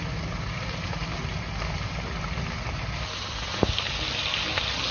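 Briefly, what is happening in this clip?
Fish sizzling as they fry in hot oil in an iron wok, a steady crackling hiss with small scattered ticks.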